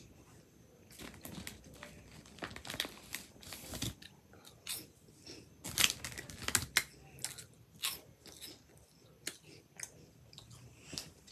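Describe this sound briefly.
A person chewing something crunchy close to the microphone.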